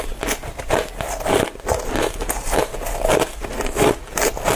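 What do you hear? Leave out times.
Frosty, crumbly ice chunks being bitten and chewed close to the mouth.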